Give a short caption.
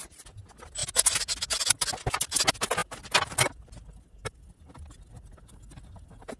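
Hands and tools working on an amplifier circuit board, with scattered small clicks and knocks.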